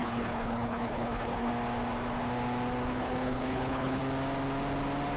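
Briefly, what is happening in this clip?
BMW 335i's twin-turbo N54 inline-six pulling at full throttle from inside the cabin.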